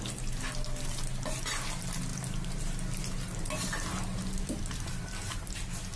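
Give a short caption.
Wooden spatula stirring chicken pieces in masala in a pan, with irregular scrapes and knocks against the pan, over a steady low hum.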